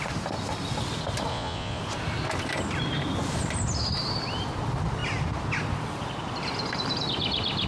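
Outdoor lineside ambience with birds chirping, including a quick run of repeated chirps near the end, and scattered sharp clicks. In the last second a low rumble starts to build: a train approaching from the tunnel.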